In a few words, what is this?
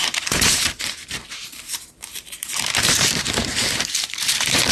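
paper pages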